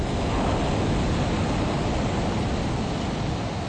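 Steady, even rushing noise like distant surf or wind, with no distinct sounds standing out.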